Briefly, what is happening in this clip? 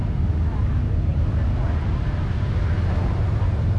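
Steady low outdoor rumble with background crowd chatter.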